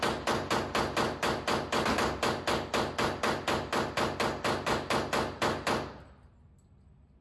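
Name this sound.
pistol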